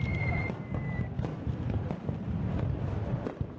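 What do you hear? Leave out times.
Aerial fireworks.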